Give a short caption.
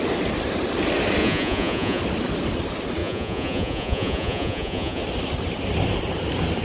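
Sea waves surging and washing against rocks, swelling and falling several times, with wind rumbling on the microphone.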